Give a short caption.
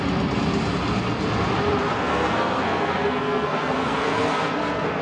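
Monster truck's supercharged V8 engine running hard, a loud, steady din of engine noise.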